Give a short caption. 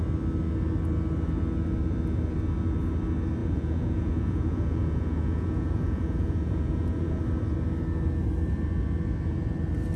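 Airliner engine noise heard inside the passenger cabin: a loud, steady drone with a few steady tones over it.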